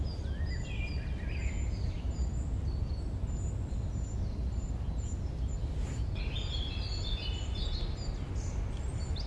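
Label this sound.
spoon and bowl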